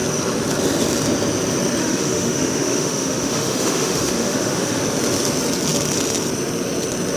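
Handheld gas blowtorch burning steadily at full flame, a continuous rushing hiss, as it sears the salted skin of a blackthroat seaperch fillet.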